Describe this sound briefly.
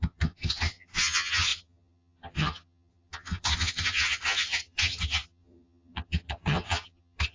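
Small neodymium magnet balls clicking and crackling against each other as hands press and shift them.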